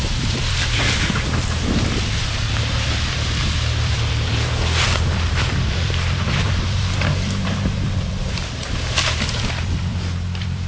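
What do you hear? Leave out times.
Pickup truck engine running steadily at low speed as it drags a log on a chain across the forest floor, with rustling and scraping of dry leaves, dirt and brush that swells now and then.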